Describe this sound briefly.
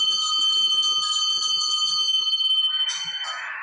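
Temple bell rung rapidly and without a break during a Hindu aarti, a loud, bright, steady ringing.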